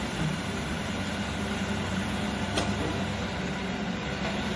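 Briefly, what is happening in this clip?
Doosan DX55W wheeled excavator running steadily under load as its hydraulics lower and raise a heavy suspended load.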